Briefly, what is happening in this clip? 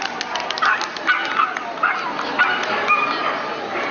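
A dog yipping and whining in short, repeated calls.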